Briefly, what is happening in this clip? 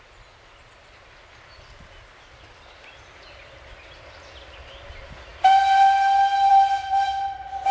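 Steam locomotive approaching.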